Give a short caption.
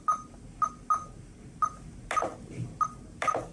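RadioLink T16D radio transmitter giving short, high key beeps as its rotary dial is turned and pressed through a menu list, in irregular quick runs. A few sharper clicks come in between.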